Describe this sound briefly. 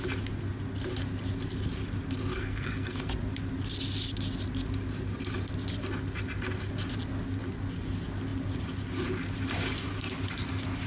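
Hands tying clove hitches in macrame cord: light, irregular rustles and small clicks of cord and fingers.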